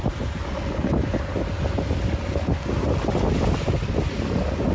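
Wind buffeting the microphone aboard a sailboat at sea, with an irregular gusty rumble over the wash of the water.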